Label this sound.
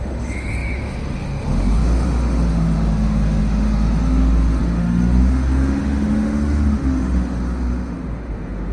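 bus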